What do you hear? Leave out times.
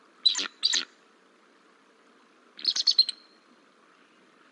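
Bald eagles calling.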